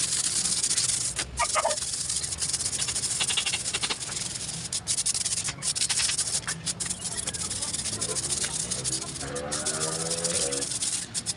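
Intermittent scraping and clicking of a hand tool and hand working on woven rattan cane webbing. A short pitched call sounds about ten seconds in.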